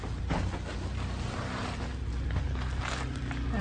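Rustling and handling noise of plastic-wrapped packages and paper bags being unpacked, with a few faint clicks, over a steady low hum.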